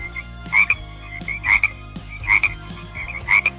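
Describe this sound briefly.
Frog croaking.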